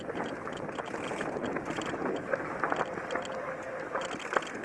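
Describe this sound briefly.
Mountain bike riding fast down a dirt and rock singletrack: steady tyre noise on the trail with the bike rattling, scattered with frequent sharp clicks and knocks.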